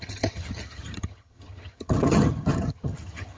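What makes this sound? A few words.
firewood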